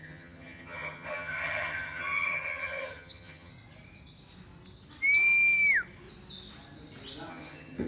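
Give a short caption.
Caged white-eye (pleci, Zosterops) singing loudly: phrases of rapid, high, downward-sweeping twittering notes, broken by short pauses.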